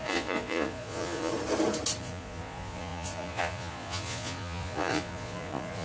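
Kitchenware clatter: a plate knocking three times in quick succession just after the start as it is set down by the wok, then a few single light clinks and knocks as the wok is shifted on the stove.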